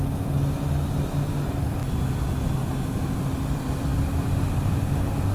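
Motorcycle engine running at a steady cruise on the road, with a constant low drone and rushing wind noise.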